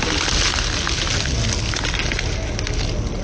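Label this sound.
plastic bag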